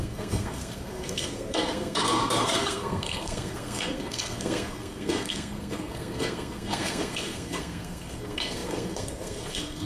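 Two people eating rice and chicken curry by hand from metal plates: wet squishing as fingers mix rice with gravy, chewing and mouth sounds, and fingers clicking and scraping on the plates. The sounds are loudest about two seconds in.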